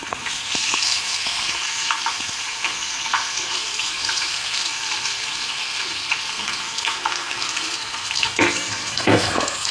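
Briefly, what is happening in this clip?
Sliced garlic sizzling in hot canola oil in a frying pan.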